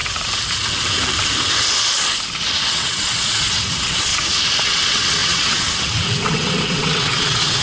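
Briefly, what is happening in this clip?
Snowboard sliding and carving down a groomed slope.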